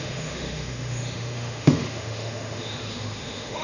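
A single sharp knock about two seconds in, the plastic jug set down on the table, over faint, scattered bird chirps.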